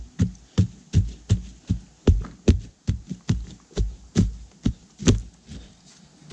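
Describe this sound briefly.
A wooden stick jabbed repeatedly into sandy soil to dig a small fire pit.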